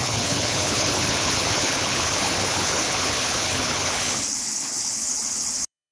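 Water rushing over a small weir in a concrete channel: a steady, even rush. About four seconds in it turns a little softer and duller, then cuts off suddenly near the end.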